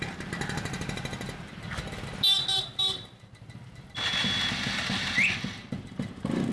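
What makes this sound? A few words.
motorcycle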